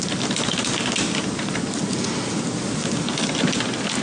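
Computer keyboard being typed on: a quick run of key clicks in the first second or so, then a few faint clicks near the end, over quiet room tone.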